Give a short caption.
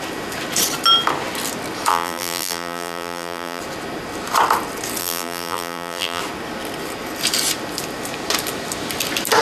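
Scattered taps and clicks of garlic cloves and a kitchen knife on a wooden cutting board.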